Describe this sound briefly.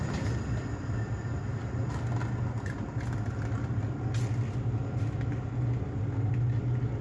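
A steady low rumble throughout, with a few scattered light clicks and taps.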